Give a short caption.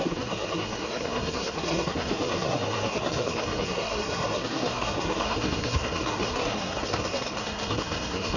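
Steel wheels of a pedal-powered vélorail rolling along old railway track.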